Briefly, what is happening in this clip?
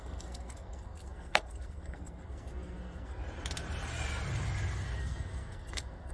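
Two prairie dogs chewing crunchy donut-shaped snacks, with a few sharp crunches over a steady low rumble.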